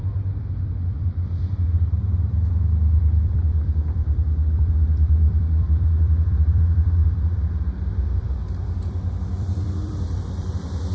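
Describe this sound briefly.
Norfolk Southern EMD SD70ACe diesel locomotive, a two-stroke V16, running at low power as it pulls a ribbon rail train slowly forward: a steady low engine rumble.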